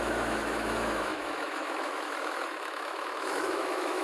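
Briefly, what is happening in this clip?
Diesel engine of a JCB 3DX backhoe loader running under load while the front loader bucket pushes and scoops soil.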